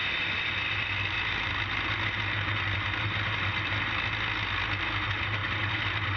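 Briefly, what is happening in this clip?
A junior champ kart's small engine running steadily at low speed, heard close up from a camera mounted on the kart.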